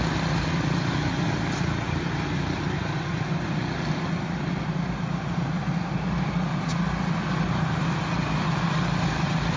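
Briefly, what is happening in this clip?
A pack of quarter midget race cars with small single-cylinder Honda engines running laps at racing speed: a steady drone of several engines at once, swelling and fading a little as the pack comes round the oval.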